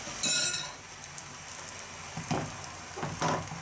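A metal spoon clinks against a glass bowl of beaten egg about half a second in, with a few more knocks later. Under the clinks there is a faint sizzle of egg cooking in a frying pan.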